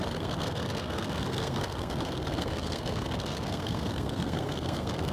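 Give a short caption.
Steady wind noise rushing over the microphone of a moving motorcycle, mixed with the steady drone of its engine at cruising speed.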